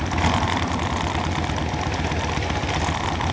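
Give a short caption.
Motorcycle engine running steadily, a low drone throughout, with a few brief clicks or knocks along the way.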